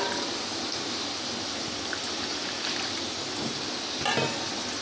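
A steady low hiss, with one sharp clink of a kitchen utensil against a dish about four seconds in.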